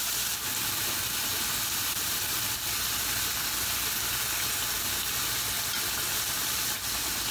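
Halved bread crusts deep-frying in vegetable oil heated to about 180 °C, a steady sizzle of bubbling hot oil.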